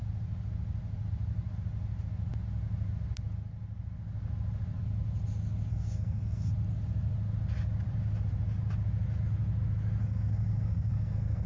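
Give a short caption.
Diesel-electric locomotives, an EMD GP9 leading two six-axle units, working under load as they crawl a train up out of a coulee: a steady low engine drone that grows slowly louder as they approach.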